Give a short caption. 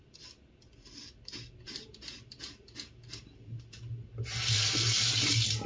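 Gillette Sensor 3 cartridge razor scraping through several days' stubble in many short strokes, one after another.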